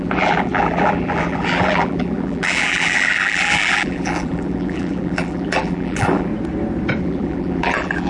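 Egg salad being made in a bowl with a spoon: scattered taps and clinks, and a stretch of louder scraping that lasts about a second and a half, starting some two and a half seconds in.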